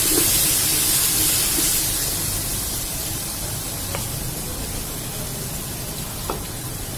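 Oil sizzling in a clay handi as ginger-garlic paste fries on a slow flame with onions and whole spices, the sizzle slowly dying down. A spoon stirs a few strokes near the start, and a couple of faint pops come later.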